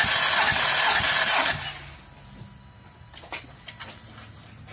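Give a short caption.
Scattered light clicks.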